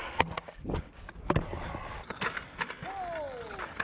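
Scooter wheels rolling fast over concrete skatepark ramps, with a few sharp clacks of the scooter hitting the concrete in the first two seconds. A voice calls out once with a falling pitch near the end.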